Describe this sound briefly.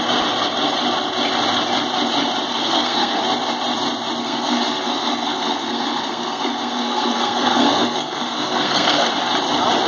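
Groundnut stripping machine running steadily, a constant mechanical drone from its turning bar drum as peanut plants are held against it to strip off the pods.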